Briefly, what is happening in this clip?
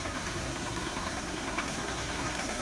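Engine of a small police parking-enforcement cart idling steadily with a low hum.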